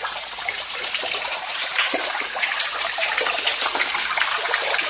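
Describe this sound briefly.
Water falling and trickling over rocks: a steady splashing patter.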